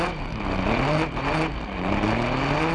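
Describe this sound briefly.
Yamaha MT-09 three-cylinder motorcycle engine of an RSK kart cross car at race pace, heard from the cockpit, revving up and falling back again and again through gear changes and corners.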